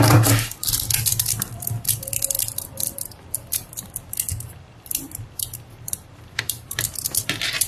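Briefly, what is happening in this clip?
Small magnetic balls clicking and clattering as they snap together and are handled, in quick irregular clicks.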